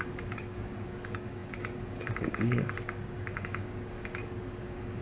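A series of faint, irregular clicks from button presses on the remote as the Fire TV's on-screen keyboard is stepped through letter by letter.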